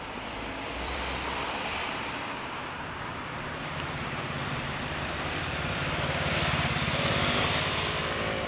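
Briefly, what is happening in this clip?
Road traffic.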